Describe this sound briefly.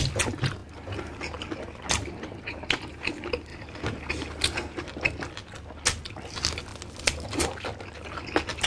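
Close-miked wet eating sounds: irregular lip smacks, chewing and slurping as boiled beef shank and its bone marrow are eaten by hand.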